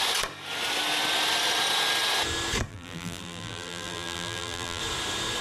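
Table saw running with a steady whine as a dowel is fed into the spinning blade and launched with a sharp crack about half a second in; a second sharp bang comes near the middle, with the saw noise going on after it.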